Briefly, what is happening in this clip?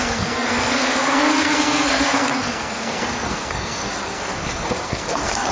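Quadcopter drone's propellers buzzing.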